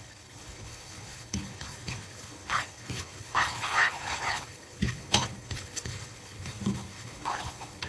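Instant noodles being stirred and tossed in a nonstick frying pan with a utensil: irregular scrapes and sharp clicks of the utensil against the pan, starting about one and a half seconds in, over a faint sizzle from the sauce.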